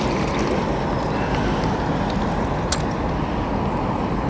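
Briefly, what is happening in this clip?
Steady wind rumble on the microphone.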